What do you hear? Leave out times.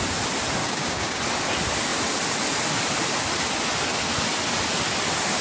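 Waterfall plunging down a cliff into a pool: a steady, unbroken rush of falling water.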